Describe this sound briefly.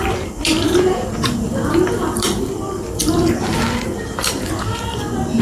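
Close-up eating sounds: wet chewing and lip smacks with many sharp clicks, as fingers work food out of a bowl of chicken curry.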